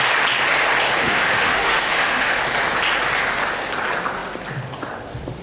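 Audience applauding, steady at first and dying away over the last couple of seconds.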